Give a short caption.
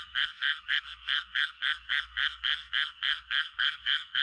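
Male Japanese tree frogs giving their mating call in a chorus.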